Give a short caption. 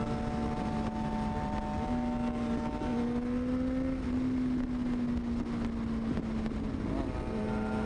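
Motorcycle engine running steadily under way, its pitch drifting and rising slowly before falling back, over heavy wind and road noise.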